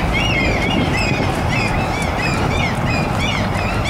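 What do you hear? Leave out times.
Many birds calling at once in a dense, overlapping chorus of short arched chirps, over a low steady background rumble, with a few light footsteps.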